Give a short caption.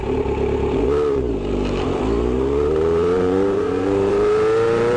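Kawasaki Z900RS inline-four running through a Misty Kintaro short-pipe exhaust with L silencer, heard from the rider's seat while riding. It cruises steadily.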